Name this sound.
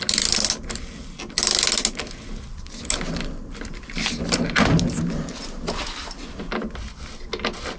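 ratchet wrench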